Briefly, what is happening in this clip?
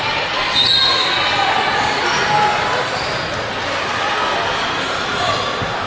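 Basketball gym ambience in a large echoing hall: basketballs bouncing on the hardwood floor under a steady chatter of players' and spectators' voices.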